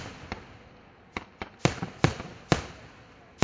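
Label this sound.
fireworks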